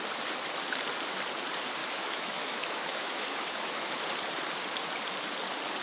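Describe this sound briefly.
River water running steadily over a shallow rocky bed, an even rushing sound.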